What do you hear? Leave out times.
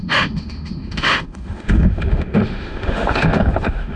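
A steady mechanical whine of several stacked tones, creeping slightly up in pitch, while the tilt-up wind turbine tower is raised.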